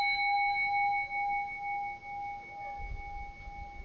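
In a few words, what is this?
bell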